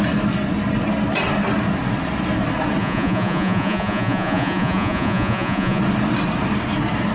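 Steady low rumble from a gas stove with its burner lit, under butter browning and quietly sizzling in a frying pan. A light knock about one and a half seconds in.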